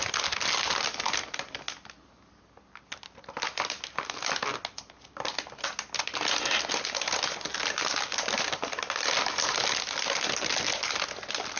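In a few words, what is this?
plastic bag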